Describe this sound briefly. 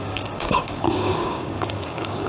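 Close-up eating sounds of crispy fried chicken being bitten and chewed: sharp crunches of the breaded coating and wet mouth clicks.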